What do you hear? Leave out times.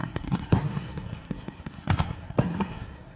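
Aerial fireworks firing and bursting overhead.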